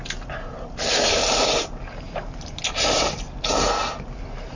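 Cold bibim-myeon noodles being slurped into the mouth: one long hissing slurp about a second in, then two shorter slurps around three and four seconds in, with faint clicks between.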